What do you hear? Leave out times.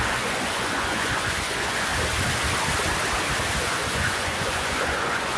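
Steady wind rush buffeting the microphone of a camera on a moving motorcycle, with road noise underneath.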